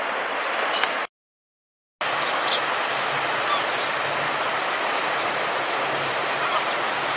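Steady hiss of distant surf washing on a sandy beach, broken by a sudden gap of silence lasting about a second, a second in.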